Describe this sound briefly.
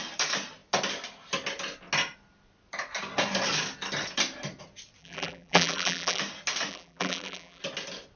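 Old Bryans Elevenses penny slot machine being played: coins dropping in, the lever working and the mechanism clattering.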